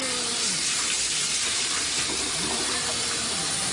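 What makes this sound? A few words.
cat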